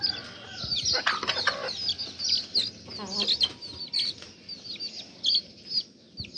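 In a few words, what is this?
chicks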